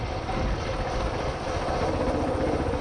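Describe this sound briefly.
Motorcycle engine running at low trail speed, a steady rumble whose pitch shifts a little with the throttle.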